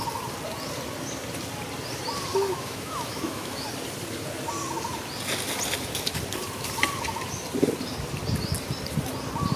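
Birds calling: short high chirps repeated throughout, with a lower call about every two seconds. A few faint clicks and rustles come between about five and seven seconds in.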